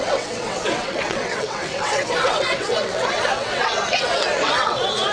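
Several people talking over one another close by: crowd chatter from spectators, with no single voice standing out.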